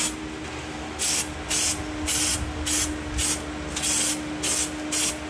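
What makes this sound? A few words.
spray can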